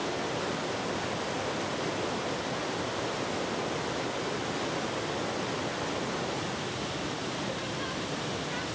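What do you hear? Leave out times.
Fast water rushing and splashing over boulders in a rocky stream's white-water rapids: a steady, unbroken rush.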